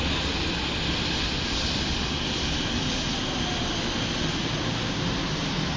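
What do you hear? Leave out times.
Tokyo Metro Hibiya Line subway train arriving at the platform, its cars rolling past with a steady rumble and hiss of wheels and motors.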